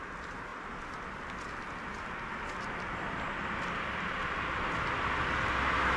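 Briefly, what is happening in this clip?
A car passing close by.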